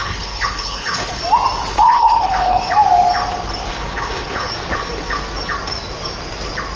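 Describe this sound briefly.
Wild birds calling.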